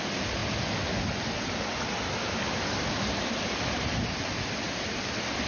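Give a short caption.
Shallow rocky stream rushing over flat stones and small stepped cascades: a steady, loud rush of water with no let-up.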